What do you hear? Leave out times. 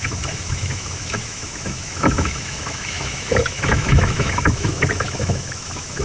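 River water splashing and slapping against a kayak's hull in small rapids.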